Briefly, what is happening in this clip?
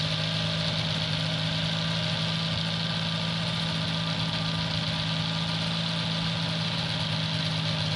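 Airborne Edge X microlight trike's engine idling steadily on a cold winter start.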